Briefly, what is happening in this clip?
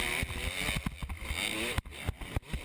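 Motocross dirt bikes running under a constant rattle and buffeting from a loosely attached helmet camera, which the uploader blames for the terrible sound; engine pitch wavers faintly beneath the clatter.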